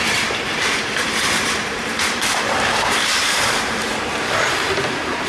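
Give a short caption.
Footsteps on concrete and scattered clicks and clatter.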